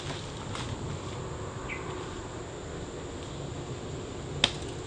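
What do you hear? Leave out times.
A blade chopping into a sapling's trunk.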